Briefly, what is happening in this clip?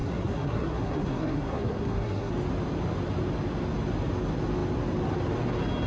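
Helsinki metro train standing at an underground platform with its doors open, its equipment giving a steady hum over station ambience.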